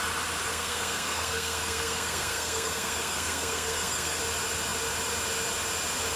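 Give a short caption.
Hebo CNC drilling machine running a flow-drilling cycle on a metal tube: a steady machine noise with a held tone, as the spinning friction drill heats and pierces the tube wall.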